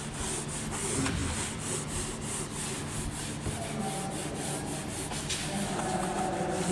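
A whiteboard duster wiping across a whiteboard in quick back-and-forth strokes: a soft, rhythmic rubbing at about three strokes a second.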